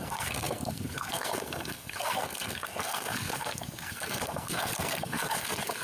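Water sloshing and splashing in a tub as a plastic toy vehicle is scrubbed under muddy water with a small bristle brush, with irregular rubbing strokes and light clicks.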